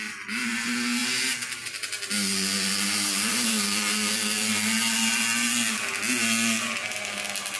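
Dirt bike engine running as the bike rides across a grass yard, holding a fairly steady pitch. It picks up about half a second in and again about two seconds in, and eases off near the end.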